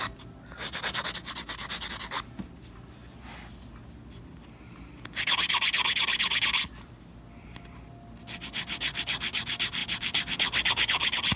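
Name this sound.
nail file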